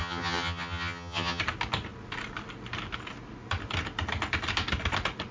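Typing on a computer keyboard: quick, irregular keystrokes in short runs, faint.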